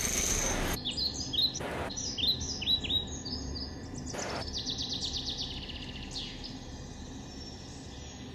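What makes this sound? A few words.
bird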